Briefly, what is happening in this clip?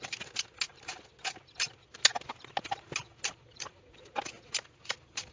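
A long-handled ratchet wrench clicks in quick, repeated strokes as nuts on the rebuilt cylinder head of a small four-stroke motorcycle engine are tightened.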